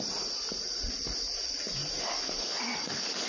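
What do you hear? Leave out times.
Steady high-pitched chorus of insects droning without a break, with a few faint footsteps or small knocks scattered through it.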